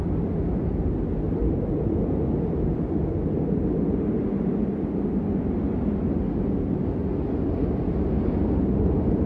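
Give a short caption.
Strong wind blowing, a steady low rushing rumble.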